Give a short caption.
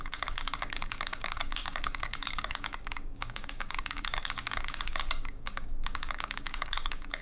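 Fast typing on a KBD67 custom mechanical keyboard with lubed and filmed NovelKeys Cream linear switches in an aluminium plate and GMK keycaps: a dense run of keystrokes with brief pauses.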